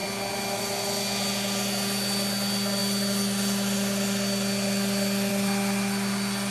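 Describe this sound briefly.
Steady mechanical hum of a running motor holding one pitch.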